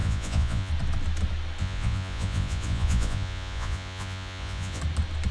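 Typing on a computer keyboard: a steady run of quick key clicks over a low background hum.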